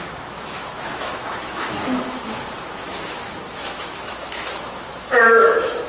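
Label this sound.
cricket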